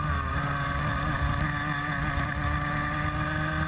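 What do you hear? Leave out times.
Rotax 125 Mini Max two-stroke kart engine heard onboard at racing speed. Its pitch climbs steadily as the kart accelerates along each straight.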